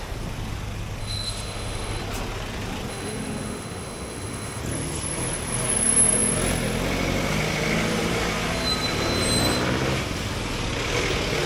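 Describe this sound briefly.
Dense city traffic heard up close among cars, motorcycles and jeepneys, with engines running and idling nearby.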